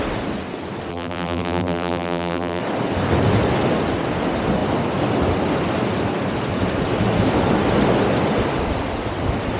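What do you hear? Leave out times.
Small sea waves breaking and washing up a sandy beach.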